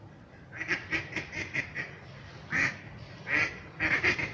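Waterfowl calling: starting about a second in, a run of short rapid calls about five a second, then two longer single calls, then another rapid run near the end.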